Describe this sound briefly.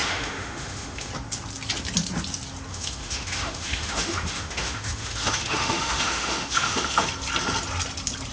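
Water from a hose pouring and splashing into a dog's water bucket as it fills.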